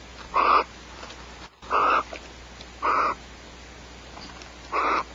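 Barn owls calling in the nest: four short, harsh hissing calls, a second or two apart.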